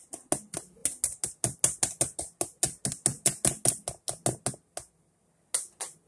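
A utensil tapping fast against a plastic food container as boiled eggs are chopped into tuna salad: an even run of about five sharp taps a second for some five seconds, then two more taps near the end.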